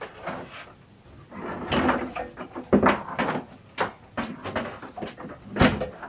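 Irregular knocks, scrapes and clatter of things being handled, with a brief thin high tone about three and a half seconds in.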